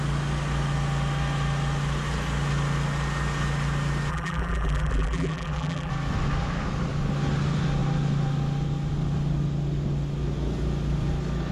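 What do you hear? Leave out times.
Small gasoline engine running steadily with a low drone, as on a walk-behind core aerator (plugger) working the lawn.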